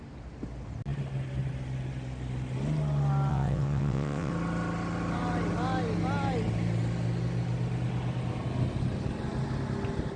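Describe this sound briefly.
Inflatable boat's motor running steadily with water and wind noise.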